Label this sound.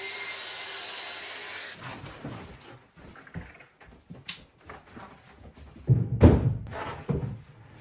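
power tool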